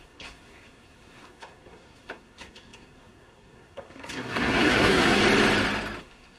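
Sewing machine run in one short burst of about two seconds, starting about four seconds in and dying away again, after a few small handling clicks and knocks.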